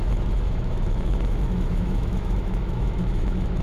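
Steady road noise inside a moving car: a low engine and tyre rumble with tyre hiss from the wet road surface.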